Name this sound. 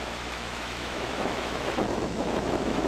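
rumble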